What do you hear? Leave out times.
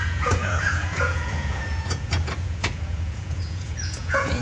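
Short yips from a dog and faint voices in the background over a low steady hum, with a few sharp clicks in between.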